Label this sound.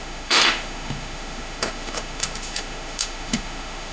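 phone parts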